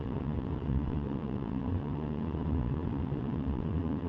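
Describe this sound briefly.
WDP4D diesel-electric locomotive's engine running steadily as it hauls its train slowly toward the crossing, a low even drone.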